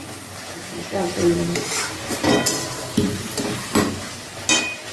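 Steel spatula scraping and knocking against a metal kadai while stirring thick curry masala that is frying and sizzling in oil. The strokes come irregularly, the sharpest about two, two and a half, four and nearly five seconds in, one leaving a short metallic ring.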